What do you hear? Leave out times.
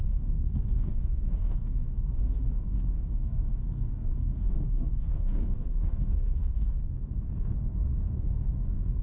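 Loud, steady low rumble of a car driving, heard from inside the cabin: engine and road noise.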